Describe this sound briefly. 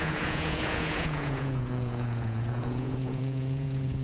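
OFM Seeker 450 quadcopter's brushless motors and propellers droning, heard from the camera mounted on it.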